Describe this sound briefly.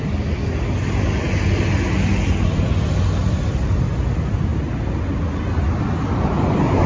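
City street traffic.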